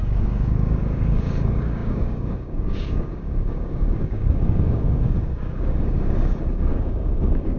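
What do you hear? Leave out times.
Bajaj Dominar 250 single-cylinder motorcycle riding downhill: a steady low engine and road rumble.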